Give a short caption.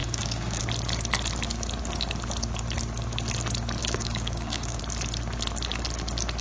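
Thick eggplant curry gravy simmering in a pan, bubbling and popping with many small crackles over a steady low hum.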